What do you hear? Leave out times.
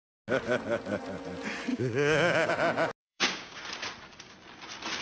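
Newspaper rustling and crinkling in irregular bursts as a golden retriever grabs and tugs at the pages.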